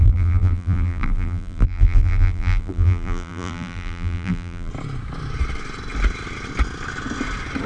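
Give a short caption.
Dirt bike engine heard from on board, revving up and down repeatedly as the bike rides along a dirt trail.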